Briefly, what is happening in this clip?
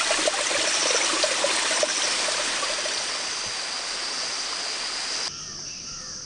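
Forest ambience: an insect trilling in a fast, pulsing high note over a steady hiss.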